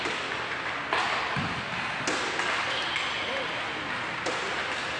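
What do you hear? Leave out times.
Ice hockey practice in an indoor arena: about half a dozen sharp hits of pucks off sticks and boards.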